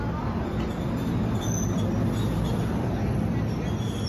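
NJ Transit Multilevel coaches rolling past at a platform as the train arrives, with a loud steady rumble of wheels on rail. Faint high squeals from the train start about one and a half seconds in as it slows.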